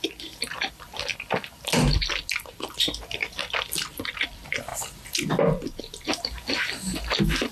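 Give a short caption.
Close-miked wet chewing and slurping of creamy fettuccine alfredo, with many quick, sticky mouth clicks and smacks.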